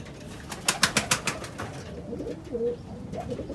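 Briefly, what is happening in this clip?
Domestic pigeons cooing over and over.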